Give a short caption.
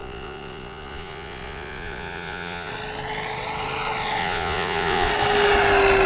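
Electric FMS F4U Corsair RC model, its brushless motor driving a four-bladed 18x11 propeller, droning as it flies past.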